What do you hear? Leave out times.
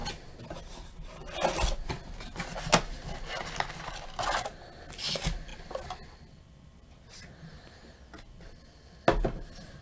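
A Panini Mosaic blaster box of trading cards being torn open by hand, and its foil-wrapped packs handled: irregular tearing, scraping and crinkling of cardboard and wrapper.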